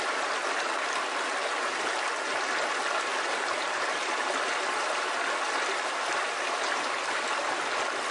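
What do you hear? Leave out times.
Shallow creek running over rocks close by, a steady babbling of water that holds even throughout.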